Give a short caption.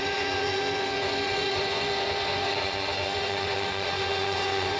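CNC router spindle running steadily at speed while a small end mill cuts a circle through 3 mm Dibond aluminium composite panel: a steady, high machine whine with the hiss of the cut.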